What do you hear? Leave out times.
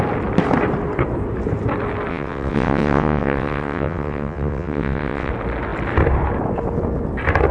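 Aerial fireworks display.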